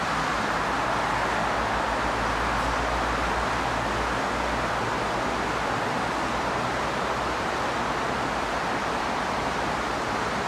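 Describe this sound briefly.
Road noise of a car driving through city traffic.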